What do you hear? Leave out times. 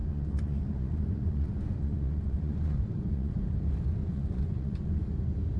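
Airbus A380-800's engines heard from inside the cabin.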